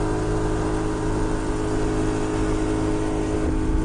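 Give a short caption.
1982 Honda Silver Wing's 500 cc 80-degree V-twin running at highway speed in top gear, holding a steady high-revving drone that the rider calls kind of screaming at those speeds. It is heard from the rider's seat, with wind rushing over the microphone.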